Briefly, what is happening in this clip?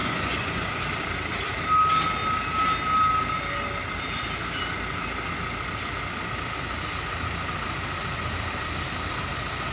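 Heavy diesel tractor-trailer engines running as the trucks manoeuvre slowly, over a steady high-pitched whine.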